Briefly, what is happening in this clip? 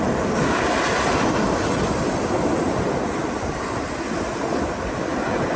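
Ocean waves breaking against the edge of a sandstone rock platform, with a steady wash of surf. Four bigger waves crash and spray.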